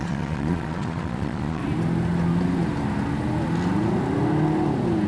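Several vehicle engines idling together, with one revving up and back down a few times, most strongly about three and a half to four and a half seconds in.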